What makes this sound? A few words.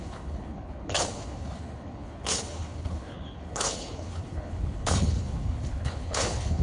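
footsteps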